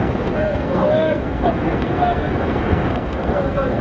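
Steady wind noise buffeting the camera's microphone during a tandem parachute descent under an open canopy.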